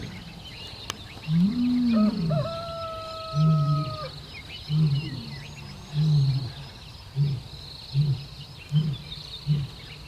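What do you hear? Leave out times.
A lion roaring: two long moans that rise and fall.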